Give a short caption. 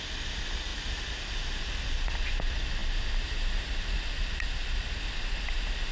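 Steady rushing of a stream's cascade tumbling in white water over rock ledges.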